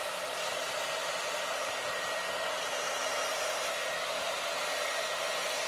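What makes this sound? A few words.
hair dryer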